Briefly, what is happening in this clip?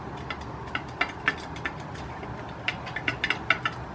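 Hens pecking feed from a metal bowl.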